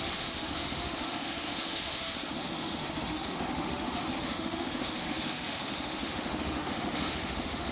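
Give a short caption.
Engine-driven homemade circular saw bench running steadily, its large blade ripping lengthwise through a teak log with a high whine over the engine.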